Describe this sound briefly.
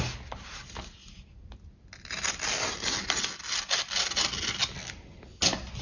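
A utility knife slicing open a brown kraft paper mailer envelope.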